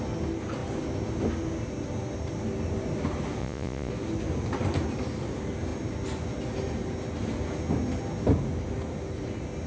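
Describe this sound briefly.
Waste-sorting conveyor belt running steadily.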